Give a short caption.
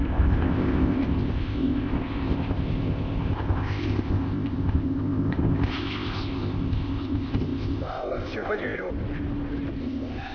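Wind buffeting the microphone and water rushing past the hull of a Diam 24 trimaran sailing fast. A steady humming tone runs over it and jumps up and down in pitch a few times.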